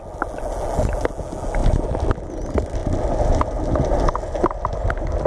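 Muffled underwater noise: a steady rush of water against a submerged camera, with many sharp clicks scattered through it. It cuts off abruptly just before the end.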